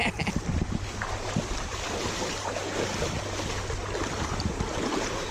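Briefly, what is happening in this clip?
Shallow creek water rushing and splashing steadily as people wade and a small child splashes and swims through the current.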